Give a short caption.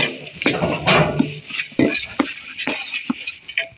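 Wooden spoon stirring pilau rice in a large aluminium pot, with irregular scrapes and knocks against the pot.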